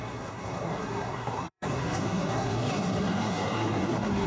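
Outdoor hubbub, then, after a brief cut to silence about two seconds in, a car engine idling with a steady low drone.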